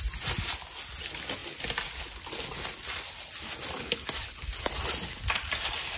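Dry grass and twigs crackling and rustling in irregular small snaps as elephants walk and feed through dry bush.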